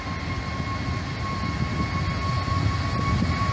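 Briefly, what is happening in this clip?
Airbus A320-family airliner's jet engines on a takeoff roll.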